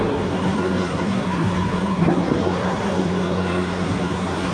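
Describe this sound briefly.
Steady low hum of a large container ship's engines as it passes close by, with wind on the microphone and waves on the water.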